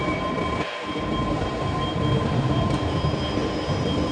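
Steady heavy machine-shop machinery noise, a continuous hum and rumble with several steady high-pitched whining tones over it.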